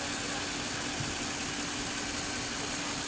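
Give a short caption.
Small electric motor driving Lego Technic gearing that turns and tilts a model car, running steadily: a constant hum with an even hiss.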